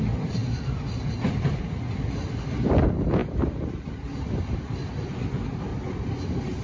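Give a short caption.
JR East 209 series 2200 electric train (the B.B.BASE set) running past along the platform, with continuous wheel-and-rail running noise.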